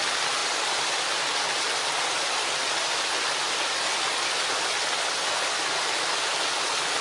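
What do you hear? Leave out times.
Rushing white water of a rocky river cascade: a steady, even hiss with no breaks.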